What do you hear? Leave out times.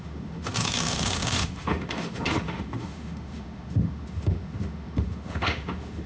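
A deck of tarot cards being shuffled by hand.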